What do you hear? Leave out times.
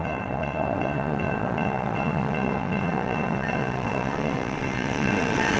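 A grade-crossing warning bell rings steadily in even pulses while a Union Pacific rock train approaches, its rumble growing louder.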